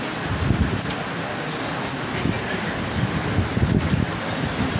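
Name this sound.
room noise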